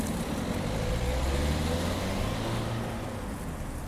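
Car engine running as a car drives off, its pitch shifting slightly, growing a little quieter near the end.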